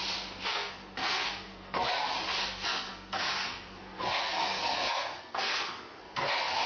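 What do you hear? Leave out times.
Plastering trowel scraping base compound across a plaster ceiling join in repeated short strokes, feathering it out over the joint.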